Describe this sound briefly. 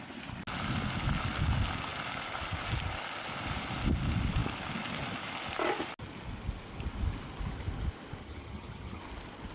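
Chopped tomatoes and onions sizzling in a black pot over a wood fire, with a few clinks of the metal ladle against the pot as it stirs.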